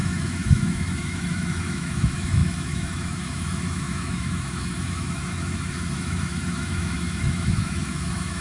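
Claas tractor towing a Claas Liner 3600 rotary rake, its engine running at a steady working speed as a low hum, with a few dull thumps and brief clicks near the end.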